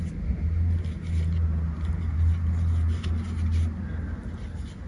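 Steady low hum with a few faint clicks and rustles of a crochet hook working cotton yarn, as stitches are decreased to close a stuffed amigurumi piece.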